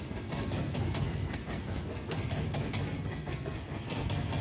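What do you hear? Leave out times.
Loaded coal hopper cars of a long freight train rolling over a bridge: a steady low rumble with wheels clattering over rail joints.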